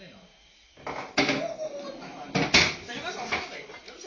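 Pool balls clacking together on a pool table: two sharp knocks, about one and a half seconds in and again near three seconds, the second the louder.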